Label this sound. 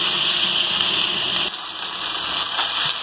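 frying food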